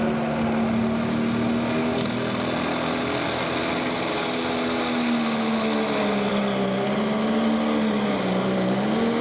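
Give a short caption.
Turbocharged diesel engine of a John Deere super stock pulling tractor running flat out under load while dragging a weight-transfer sled, its note wavering up and down.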